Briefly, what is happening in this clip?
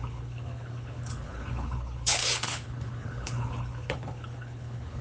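Consul top-load washing machine filling: water running into the drum, with a steady low hum underneath.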